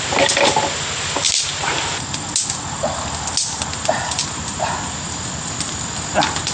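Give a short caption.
Dry wood snapping and crackling in irregular sharp pops.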